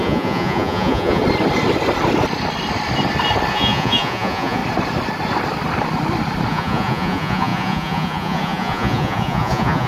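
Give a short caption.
Steady engine and road noise of a vehicle driving through city traffic, with a few faint short high beeps in the background.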